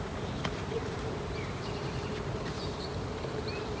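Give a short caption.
Swarm of honey bees buzzing in a steady, even hum.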